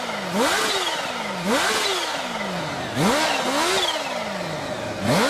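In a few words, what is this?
motorcycle engine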